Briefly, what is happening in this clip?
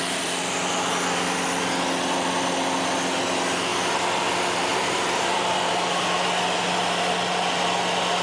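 Light aircraft's engine and propeller droning steadily, heard from inside the cabin with wind noise over the airframe.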